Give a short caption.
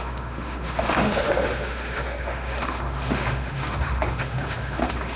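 A wooden spatula stirring chicken masala with fresh mint and coriander leaves in a pressure cooker. The food sizzles softly and steadily, with a few faint knocks of the spatula against the pot.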